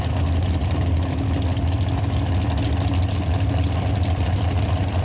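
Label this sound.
car engine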